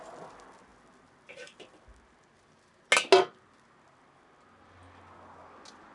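Metal dishes and utensils clinking: a few light clicks, then two loud clanks a little over two and a half seconds in.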